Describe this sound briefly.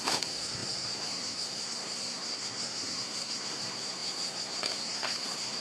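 Cicadas singing in a steady, high-pitched chorus, with a few faint clicks over it.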